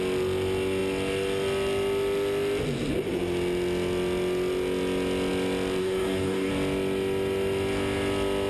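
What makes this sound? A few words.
race car engine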